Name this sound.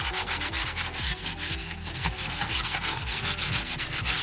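brush scrubbing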